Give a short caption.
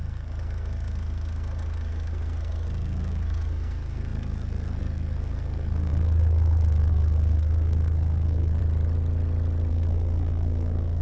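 Car subwoofers (Skar 18-inch, Toro 15- and 12-inch drivers) playing deep bass test tones, heard from inside the car.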